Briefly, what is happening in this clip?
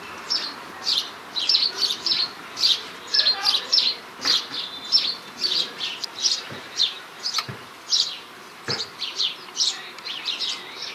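Small garden birds chirping.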